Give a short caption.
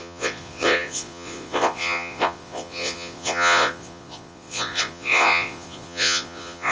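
Wordless mouth and hand sounds of a person signing.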